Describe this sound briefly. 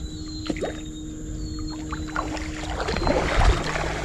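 Creek water splashing and sloshing as a hooked smallmouth bass fights on the line.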